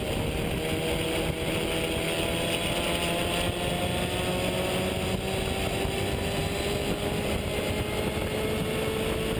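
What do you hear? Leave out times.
Onboard sound of a vintage open-wheel race car's engine running hard under racing load.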